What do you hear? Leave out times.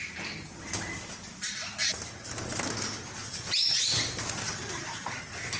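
A flock of caged parakeets flapping their wings as they fly about the aviary, with short high-pitched chirps and calls throughout.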